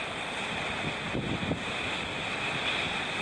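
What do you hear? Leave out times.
Ocean surf washing and breaking against a rock ledge in a steady wash of noise, with wind buffeting the microphone.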